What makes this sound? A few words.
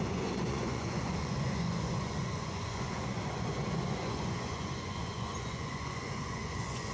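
freight train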